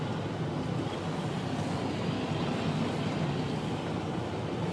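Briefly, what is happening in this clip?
Steady road noise inside the cabin of a moving car: engine and tyres running on without change, mostly low in pitch.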